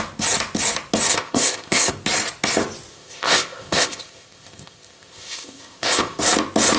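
A sanding stick, abrasive paper wrapped round a stick, rubbed back and forth over a pendant's freshly soldered top loop to smooth off left-over flux. It makes quick scraping strokes, about three a second, stops for a couple of seconds midway, then starts again.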